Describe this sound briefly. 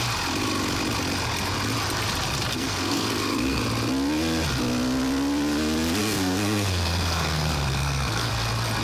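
Off-road vehicle engine running and revving up and down.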